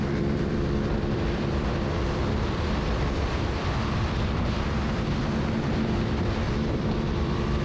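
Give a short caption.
Motorcycle engine running steadily at cruising speed, around 100 km/h, an even drone over road and wind noise.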